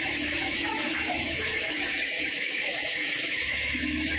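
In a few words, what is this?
car engine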